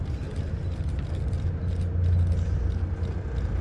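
Steady low hum of a boat's engine running, heard from aboard.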